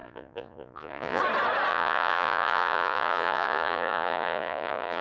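Studio audience laughing: a few scattered laughs at first, swelling about a second in into a long, loud wave of laughter that eases off near the end.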